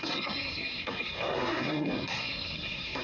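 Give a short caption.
Steady high chirring of crickets, with a few light clicks and clinks of crockery being handled.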